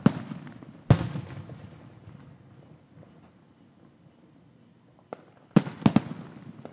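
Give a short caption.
Aerial fireworks shells bursting, heard from a distance: about nine sharp booms spread irregularly, some in quick pairs, each trailing off in a rumbling echo.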